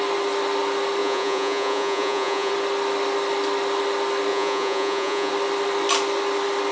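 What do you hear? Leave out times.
A steady machine hum with one constant tone, such as a small motor or appliance running.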